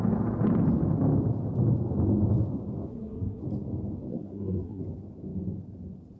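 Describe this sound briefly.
Thunder.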